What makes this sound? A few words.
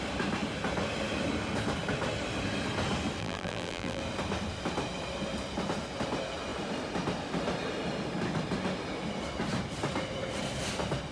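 freight train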